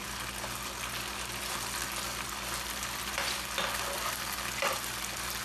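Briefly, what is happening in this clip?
Masala-coated chicken pieces sizzling in a hot non-stick frying pan while a metal spoon stirs and scoops them. A few sharp clicks of the spoon against the pan.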